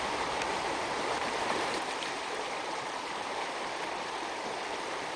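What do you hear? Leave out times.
Shallow river running over gravel and stones: a steady rush of water.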